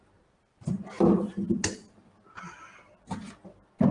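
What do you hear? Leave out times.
Irregular knocks, bumps and rubbing of cardboard game boxes being handled and pulled from a shelf, heard through a video-call microphone.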